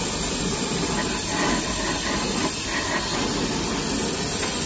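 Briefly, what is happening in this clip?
Glassblowing bench torch flame hissing steadily.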